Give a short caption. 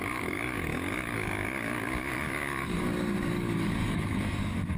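Honda TRX450R quad's single-cylinder four-stroke engine racing on a motocross track, revs rising and falling through the gears.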